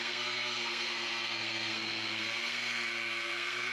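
Angle grinder running at a steady pitch as its disc cuts along a white-faced board.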